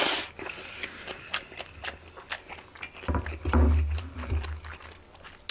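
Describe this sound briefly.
Close-miked eating.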